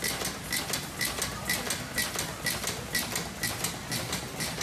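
Large stationary steam engine running, its valve gear clicking in an even rhythm of about four to five clicks a second over a low mechanical rumble.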